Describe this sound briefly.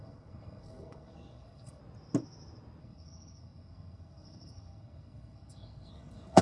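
Outdoor background with a thin steady high whine, broken by three sharp knocks.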